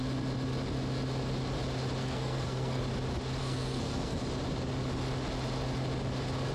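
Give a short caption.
Bass boat's outboard motor running steadily at speed, with wind and water rushing past. The sound begins and ends abruptly.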